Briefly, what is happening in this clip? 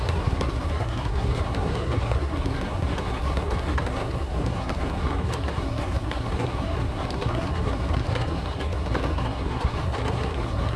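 Car driving in rain, heard from inside the cabin: a steady low road and engine rumble under an even hiss of rain on the windscreen and tyres on the wet road.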